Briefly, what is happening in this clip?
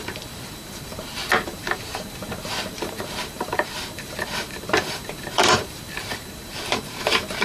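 Sharp clicks and knocks of hard plastic being handled, from the Vexilar FLX28 flasher pack's case and its transducer holder being worked loose: a handful of light ticks.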